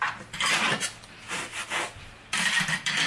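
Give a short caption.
Dishes and utensils clinking and scraping against each other and the stainless steel sink as they are scrubbed with a soapy sponge, a metal grater among them.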